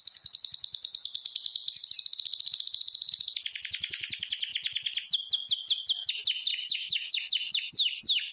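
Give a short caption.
Loud, dense songbird chorus: overlapping warbles, trills and chirps.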